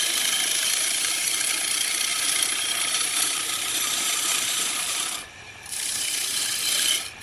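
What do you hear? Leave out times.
Turning chisel cutting into a wood blank spinning on a lathe: a steady hissing scrape as shavings come off, broken by several short pauses where the tool is lifted from the wood.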